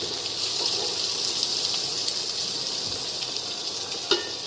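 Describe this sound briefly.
Chopped onion, green chilli and capsicum sizzling in hot oil in a kadhai and being stirred with a wooden spatula.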